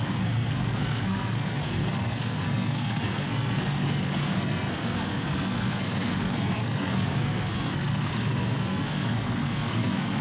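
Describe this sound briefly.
Lockheed C-130H Hercules taxiing, its four Allison T56 turboprop engines running steadily: a low propeller drone under a high turbine whine.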